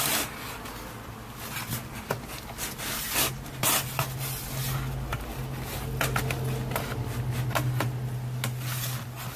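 Plastic pry tool scraping along the seam of a Dell Latitude 5520 laptop's bottom cover, with scattered sharp clicks as the cover's retaining clips snap loose. A steady low hum comes in about three seconds in.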